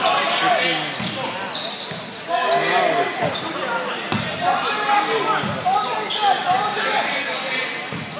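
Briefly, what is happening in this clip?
Echoing gym sounds of a volleyball game: the ball being struck and bouncing on the court in short knocks, with players and spectators shouting and talking.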